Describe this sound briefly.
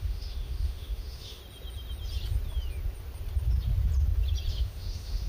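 Songbirds chirping and calling.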